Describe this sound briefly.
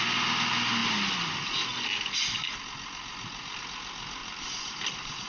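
Engine of an old, heavily loaded firewood truck running with a wavering pitch as it works along.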